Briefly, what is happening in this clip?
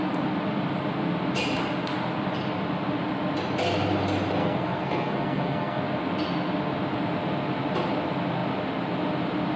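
Steady hum and fan hiss from a running solar inverter, with a few short clicks as its front-panel buttons are pressed.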